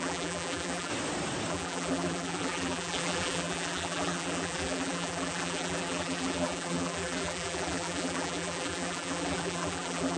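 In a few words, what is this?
rain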